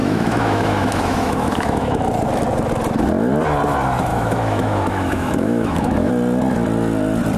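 Dirt bike engine running at low revs while crawling through brush, revved up about three and a half seconds in, then blipped unevenly for a couple of seconds near the end as the rider works the throttle over obstacles.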